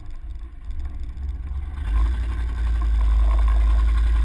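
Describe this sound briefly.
A 4x4 driving over dirt trails, heard through heavy wind rumble on a side-mounted action camera.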